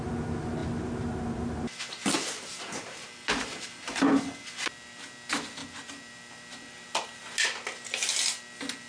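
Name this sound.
miter saw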